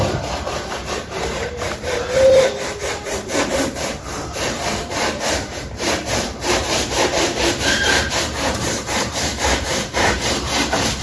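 Hand saw cutting through wood with quick, regular back-and-forth strokes, trimming off excess.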